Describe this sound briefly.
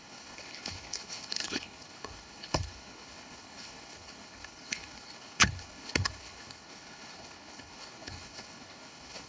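Hatchet chopping into a branch stood on a log chopping block.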